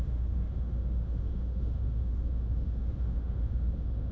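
SRT high-speed train running at speed, heard as a steady deep rumble with a faint even hum above it.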